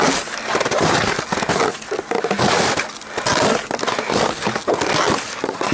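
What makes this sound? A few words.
footsteps in snow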